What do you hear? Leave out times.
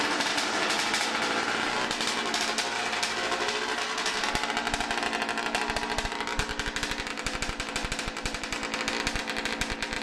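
Yamaha YZ125 two-stroke single-cylinder dirt bike engine, just kick-started, running with the throttle blipped.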